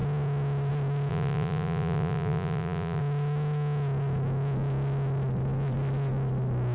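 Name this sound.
race car engine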